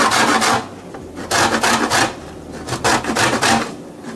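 A lemon being zested on a metal box grater: runs of four or five quick rasping strokes, with short pauses between runs.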